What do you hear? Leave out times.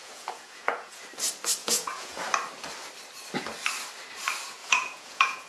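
Hands working puff pastry dough on a wooden board. A wooden rolling pin rolls the dough out, with quick brushing strokes and light rubbing as the excess flour is brushed off and the dough is folded in thirds.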